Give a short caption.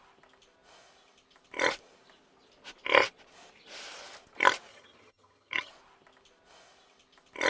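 Domestic pig grunting.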